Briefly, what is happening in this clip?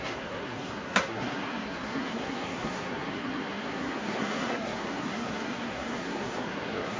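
Workshop room tone: a steady electrical hum under faint noise.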